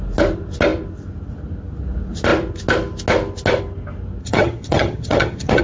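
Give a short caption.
Rubber mallet lightly tapping a steel impact socket, driving a new pilot bearing into the crankshaft bore. About fifteen sharp knocks come in short runs of two to four, each knock with a brief ring, with pauses between runs.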